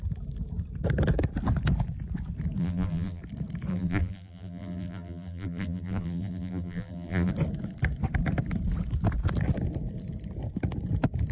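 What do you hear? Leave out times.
Muffled underwater rumble of water moving around a camera held below the surface while snorkeling, with several louder bursts of crackling spread through it.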